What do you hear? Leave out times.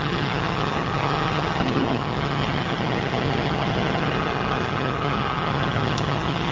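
Kubota compact tractor's diesel engine running steadily while carrying a log slung from its front loader bucket.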